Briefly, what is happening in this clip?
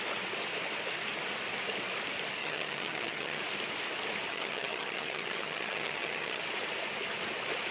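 Small mountain creek running high after rain, a steady rush of water splashing down over rocks.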